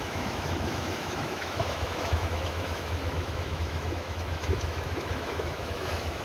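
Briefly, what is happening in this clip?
Sea waves washing over and around shoreline rocks: a steady surf wash, with wind rumbling on the microphone underneath.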